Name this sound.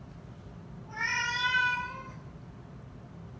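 cat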